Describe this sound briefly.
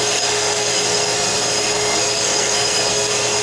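K-40 laser cutter's fan and air assist running steadily, a loud blowing noise with a steady whine.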